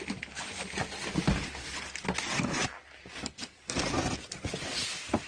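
Cardboard box handled on a table, with one sharp knock about one and a half seconds in as it is set down, and rustling and scraping of cardboard and packing tape around it.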